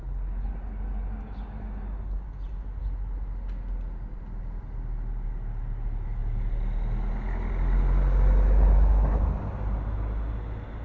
Place François II, Nantes, France - An advertising board on a quiet Street
France métropolitaine, France, March 2021